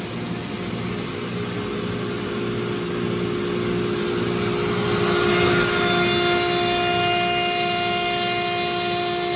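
Zenbot CNC router surfacing its spoilboard: the router spindle runs with a steady whine as the gantry carries the bit back and forth across the table. About five and a half seconds in, a higher whine joins.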